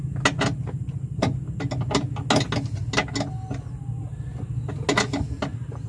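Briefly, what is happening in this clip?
Ratchet wrench clicking in short, uneven strokes on a bolt of a clutch master cylinder, worked slowly in a tight space, over a steady low hum.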